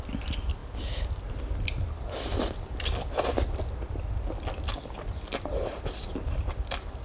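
Close-miked mouth sounds of eating fermented rice noodles (khanom jeen) in a spicy salad: wet chewing and sharp smacking clicks. Two longer sucking sounds come about two and a half seconds in as noodles are drawn into the mouth.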